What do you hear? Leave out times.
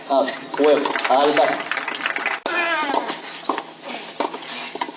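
Clay-court tennis rally.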